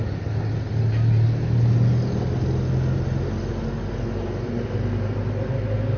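An engine running with a low, steady drone that grows louder about a second in, then holds.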